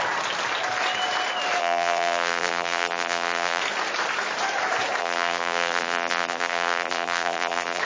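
Crowd of guests applauding, a dense steady clapping, with one long held cheer about a second in.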